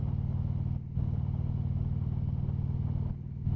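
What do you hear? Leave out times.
Harley-Davidson Ultra Limited's V-twin engine running steadily under cruise control at about 35 mph, its pitch unchanging.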